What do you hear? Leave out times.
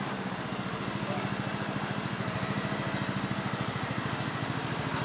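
Honda HRJ 216 walk-behind lawnmower's single-cylinder petrol engine running steadily at an even speed, with a regular pulsing beat.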